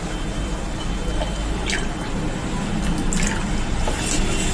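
Wire whisk beating a thin gram-flour and buttermilk batter in a stainless-steel bowl: a faint, soft sloshing of liquid, with a couple of light ticks.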